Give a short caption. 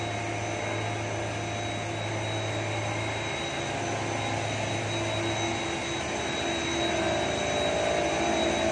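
CNC vertical machining centre milling: the spindle and machine run with a steady whir and steady high-pitched whines.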